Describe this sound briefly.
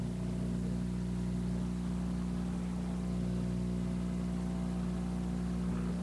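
Dental lab vibrator running with a steady electric hum, the device that shakes air bubbles out of freshly mixed dental stone and plaster.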